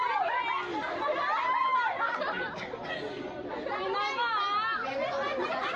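A group of children and young people talking and shouting excitedly over one another, their voices high-pitched. A high, wavering voice stands out from about three and a half seconds in.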